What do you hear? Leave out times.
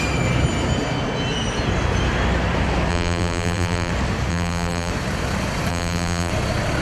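Motor vehicles driving: a steady engine and road rumble.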